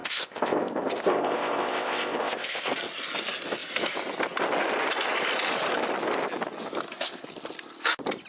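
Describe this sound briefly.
Skateboard wheels rolling on concrete with repeated sharp clacks and slaps of the board popping and landing, among people's voices.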